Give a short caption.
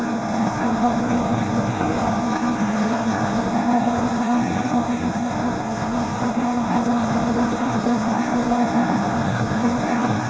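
Claas Jaguar 850 self-propelled forage harvester chopping silage maize, its engine, cutter drum and blower running at full working speed, together with a Fendt 820 Vario tractor pulling the trailer alongside. The sound is a steady, even-pitched machine hum that does not change.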